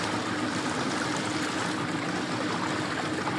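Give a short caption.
A boat's motor running steadily with a low, even hum, under the rush and splash of water along the hull as the boat moves through calm water.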